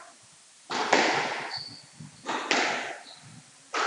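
Squash rally: the ball cracked by rackets and off the court walls, three shots about a second and a half apart, each ringing briefly in the court. A short high squeak of court shoes follows the first shot.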